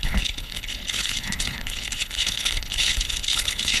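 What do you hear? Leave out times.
Clear plastic bag of soft-plastic fishing lures crinkling and rustling as it is handled and opened, with a couple of light knocks.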